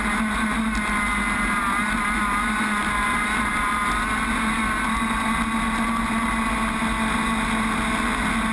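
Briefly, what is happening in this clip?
RC crackerbox boat's motor running steadily at speed, heard from on board, its pitch wavering slightly, with the hiss of water spray over the hull.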